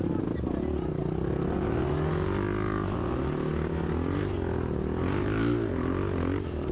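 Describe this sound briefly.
Trail motorcycle engines running and being revved up and down again and again as the bikes are worked up a muddy climb.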